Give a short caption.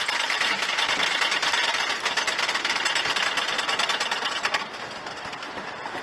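Lightning Racer wooden roller coaster's lift chain clattering, with the anti-rollback dogs clicking rapidly as the train is hauled up the lift hill.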